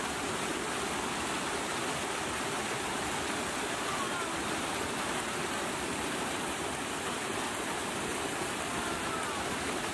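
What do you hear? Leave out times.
Water pouring over a small spillway ledge and splashing into the pool below, a steady, unbroken rush.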